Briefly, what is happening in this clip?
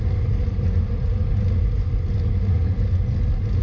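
Steady low wind rumble on the microphone of a camera riding along on a road bike.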